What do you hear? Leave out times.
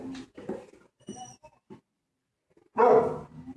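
A dog barking repeatedly: two runs of several quick barks.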